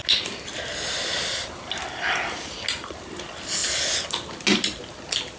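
Eating sounds: noodles slurped in a few short hissing draws, with several sharp clicks in between.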